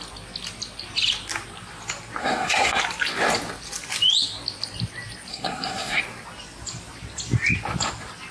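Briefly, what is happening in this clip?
Irregular rustles, brushes and brief knocks of hands working among leafy plants beside a plastic bucket.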